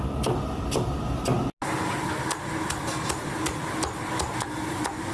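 A cleaver chopping through cabbage on a wooden chopping board, five heavy chops about two a second. After a brief cut, a knife chopping crispy fried chicken on a wooden block gives lighter, quicker knocks over a steady kitchen hum.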